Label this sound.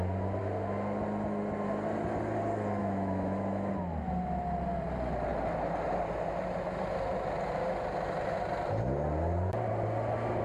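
jeep engine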